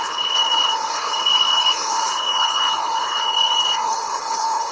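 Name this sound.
door beeper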